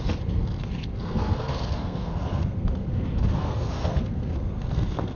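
SCX10 1/10-scale electric RC rock crawler's motor and gears running under load as it crawls up a rock face, with tyres scrabbling on stone and wind rumbling on the microphone.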